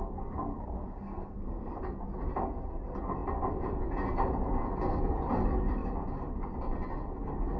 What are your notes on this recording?
a piece of rusty barbed wire, probably from the soviet times. contact microphones